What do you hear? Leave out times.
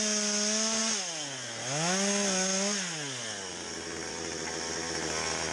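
Stihl two-stroke chainsaw cutting into a spruce log.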